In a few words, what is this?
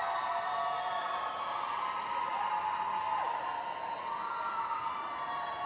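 crowd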